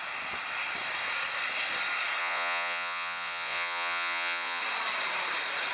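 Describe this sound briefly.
Boeing 737 twin-engine jet airliner on final approach, passing low overhead.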